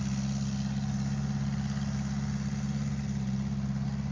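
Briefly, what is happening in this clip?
Mitsubishi engine of a crawler-tracked rice-hauling cart running steadily as the loaded cart drives across the field, with an even pitch.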